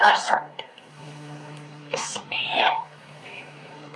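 A woman speaking softly and slowly in Hindi into a microphone, in two short phrases with pauses between them, over a steady low electrical hum.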